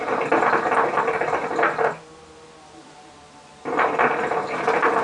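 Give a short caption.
Hookah water bubbling in the base as the hose is drawn on: two long pulls.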